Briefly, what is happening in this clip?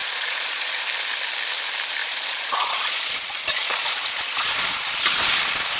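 Pieces of snake meat dropped into hot oil in a steel wok, bursting suddenly into loud, steady sizzling as they deep-fry.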